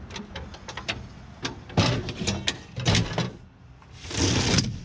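Metal clicks, rattles and clunks from a fire-truck compartment's slide-out saw tray and its latch being worked, with heavier knocks midway and a short rattling rush near the end.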